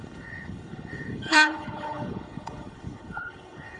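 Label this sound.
train horn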